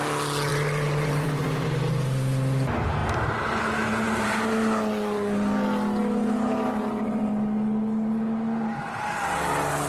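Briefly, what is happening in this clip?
Several cars driving past one after another on a race circuit, their engine notes rising and falling as each one comes through the bend and goes by.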